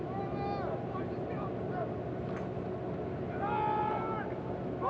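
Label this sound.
noise and voices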